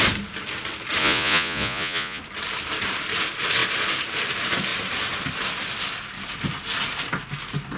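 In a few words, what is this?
plastic bag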